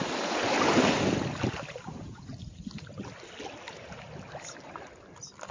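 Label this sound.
wave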